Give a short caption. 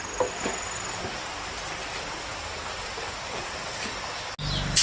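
Hand tool working wood.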